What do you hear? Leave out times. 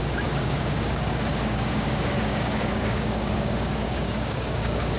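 Rice combine harvester running steadily while harvesting: a constant engine drone with machinery noise, the engine note shifting slightly a couple of times.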